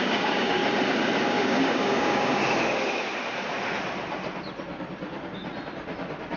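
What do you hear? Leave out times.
Passenger train of three-axle Umbauwagen coaches hauled by the class 38 (Prussian P8) steam locomotive 38 2267.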